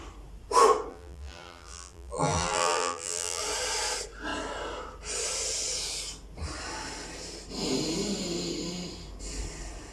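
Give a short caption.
A man breathing hard from fingertip push-ups.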